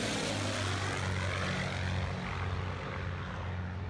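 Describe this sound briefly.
Two propeller airplanes making a low pass in formation.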